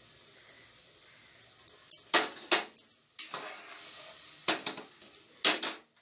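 A utensil knocking against the inside and rim of an aluminium pressure cooker while stirring, with about six sharp clanks, some in quick pairs, between about one and a half and five and a half seconds in.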